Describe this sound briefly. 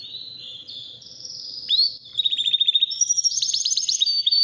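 White domestic canary singing.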